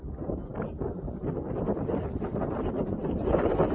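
Wind buffeting the microphone: a steady low rumbling noise that swells toward the end.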